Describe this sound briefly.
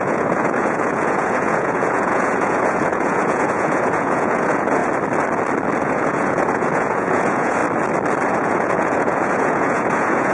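Steady rush of wind and road noise from a motorcycle trike riding at speed through a road tunnel: an even noise that neither rises nor falls.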